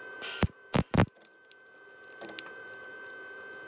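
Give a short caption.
Welding arc crackling as a washer is welded onto a broken exhaust manifold stud to get a grip for extracting it. There are a few brief sharp crackles.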